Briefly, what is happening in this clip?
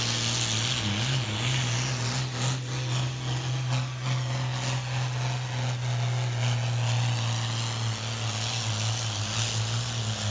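Blue Ford farm tractor's diesel engine running flat out under heavy load while it drags a weighted pulling sled, a loud, steady drone with no let-up.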